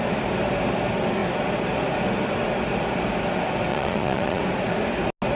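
Hot oil sizzling steadily as rice-flour batter fries on a kembang goyang rosette mold and a loose cookie in the pan. The sound cuts out for an instant about five seconds in.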